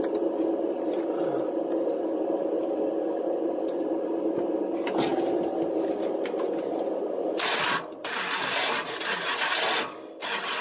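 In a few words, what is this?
starter motor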